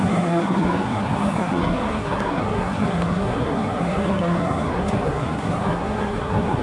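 Steady roadside ambience: a low rumble of distant traffic with a faint steady hum, and wind on the microphone picking up near the end.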